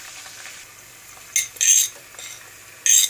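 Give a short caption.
A metal spoon scraping and tapping on a ceramic plate as ground spices are scooped off it onto shrimp in a pot.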